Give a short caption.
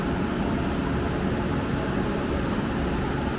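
Steady mechanical drone with a few held tones, unchanging in level, from the machinery at work while the lifeboat is recovered up the slipway into the boathouse.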